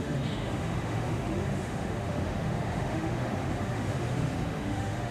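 Steady running noise of a moving road vehicle heard from inside: a low engine hum over road rumble.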